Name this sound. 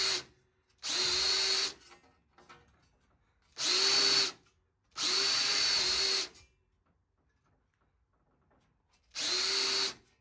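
beading machine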